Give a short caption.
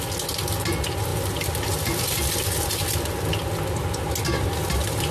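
A basil and sour pork stir-fry sizzling in the pan, with a spatula stirring and clicking against the pan throughout.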